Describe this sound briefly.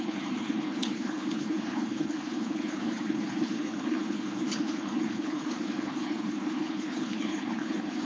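A loud, steady mechanical drone, like a running motor or engine, unchanging throughout, with faint scattered clicks of fingers and food on steel plates.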